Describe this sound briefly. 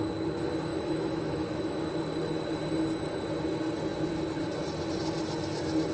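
Large wood lathe running steadily with a black walnut platter spinning on it while its bottom is hand-sanded, a constant machine hum with a thin high whine over it.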